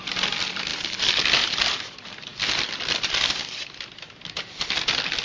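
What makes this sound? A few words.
paper bag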